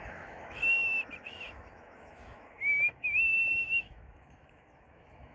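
A person whistling four clear notes: two short ones about half a second in, then a lower rising note and a long held note near the middle, over a steady low background of movement noise.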